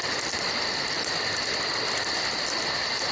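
Crickets chirping in a steady night-time insect chorus, a high held trill with rapid even pulsing. A single sharp click about a second in.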